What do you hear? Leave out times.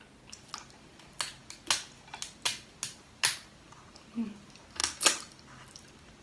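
Boiled crab shell cracking and snapping as it is pulled apart by hand.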